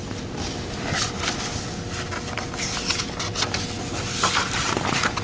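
A picture book's paper pages being handled and turned: a run of short rustles and light clicks, loudest near the end.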